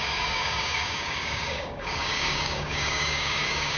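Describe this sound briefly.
Toy RC excavator's small electric track motors whining steadily as it crawls, towing a line of toy trucks.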